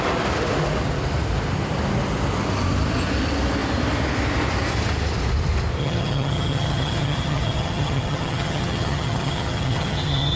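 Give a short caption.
Dense city road traffic passing in a steady low rumble from the engines of auto rickshaws, buses, motorcycles and cars, with single vehicles swelling past.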